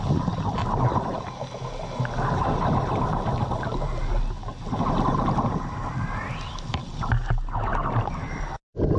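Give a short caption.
Underwater sound of a scuba diver's breathing.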